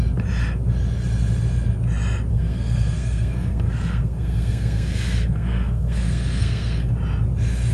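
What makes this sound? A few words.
blowing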